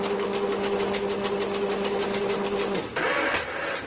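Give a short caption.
HT-8000 chain link fence weaving machine running, a steady motor hum under a fast, even clatter.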